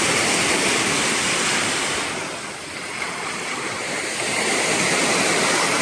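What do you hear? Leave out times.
Rough lake waves breaking and washing up on a sand and pebble shore in a steady surf.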